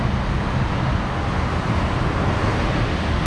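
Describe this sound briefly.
Steady rumble of road traffic on a busy city boulevard, with vehicle engines running throughout.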